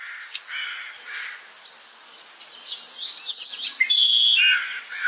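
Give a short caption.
Several songbirds singing and calling.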